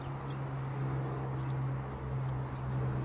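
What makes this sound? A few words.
diesel engine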